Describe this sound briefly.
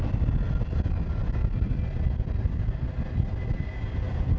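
Freight cars of a BNSF intermodal train, truck trailers on flatcars, rolling past at speed: a steady, loud rumble and rattle of steel wheels on rail, with a faint high squeal coming and going.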